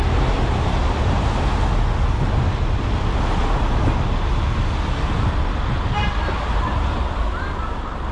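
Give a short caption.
Car driving along a city street, heard through a microphone mounted on the car: steady tyre and road rumble with wind buffeting the microphone.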